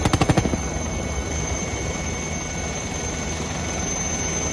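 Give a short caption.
Helicopter in flight: steady rotor and turbine noise with high turbine whine tones.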